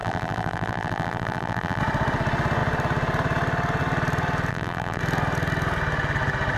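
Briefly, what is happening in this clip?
400 cc Suzuki motorcycle engine, heard from on the bike, running at low road speed with an even, rapid pulsing beat.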